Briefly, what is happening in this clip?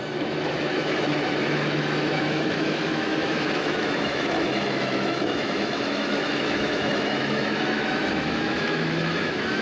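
Electric Badland winch running steadily, whining as it pulls a non-running Pontiac Trans Am up onto a car trailer.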